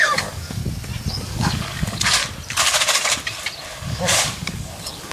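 A horse whinnying briefly at the start, then a young Lusitano's hooves trotting on arena sand, with two or three short breathy bursts near the middle.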